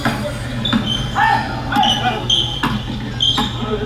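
Basketball bouncing on a hardwood gym court during play, with short high sneaker squeaks, faint throughout. The knocks come at irregular spacing, about half a dozen in all.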